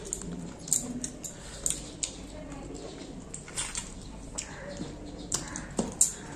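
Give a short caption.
Close-up eating sounds.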